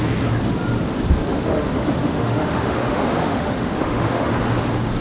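Outdoor beach ambience: wind rumbling on the microphone over a steady wash of sea noise, with a brief low thump about a second in.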